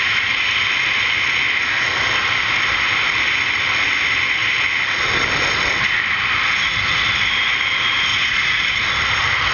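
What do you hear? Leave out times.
Freefall wind rushing loudly and steadily over a GoPro's microphone during a skydive.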